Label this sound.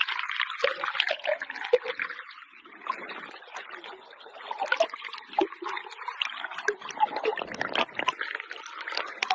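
stream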